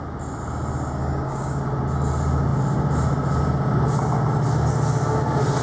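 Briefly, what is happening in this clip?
EMD WDG-4 diesel locomotive passing at speed.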